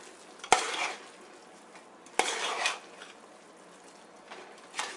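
Slotted metal spatula stirring and tossing cooked basmati rice in a metal pot, mixing biryani: a sharp clink against the pot about a second in, then three bouts of scraping and rustling rice, the longest around the middle.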